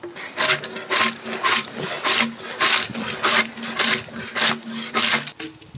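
Hand tool worked in even strokes along a squared wooden log: nine sharp strokes, a little under two a second, stopping near the end.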